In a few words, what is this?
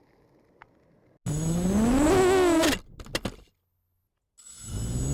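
drone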